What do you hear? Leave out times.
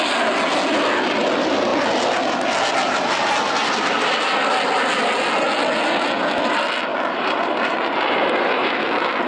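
Loud, steady jet engine noise from military fast jets: a Panavia Tornado rolling out on the runway and a Eurofighter Typhoon flying over the airfield.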